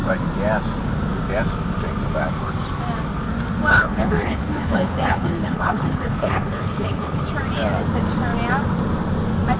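Steady low road and engine rumble inside a moving Ford Freestyle's cabin at highway speed, with people talking quietly and indistinctly over it.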